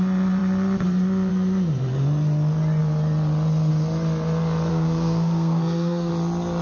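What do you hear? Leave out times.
Engine of a pulling truck or tractor running at high revs under full load.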